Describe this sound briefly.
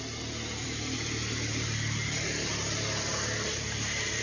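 Outdoor ambience: a steady high-pitched insect drone.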